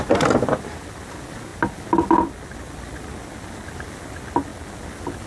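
Sharp plastic clicks and knocks from handling a blush compact and brush: a quick cluster of clicks under half a second in, a few more knocks around two seconds in, then a couple of faint ticks.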